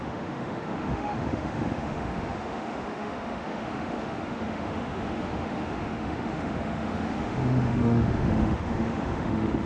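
Wind rushing over the camera microphone high on a parasail, a steady noisy roar. A faint low hum comes in briefly about seven and a half seconds in.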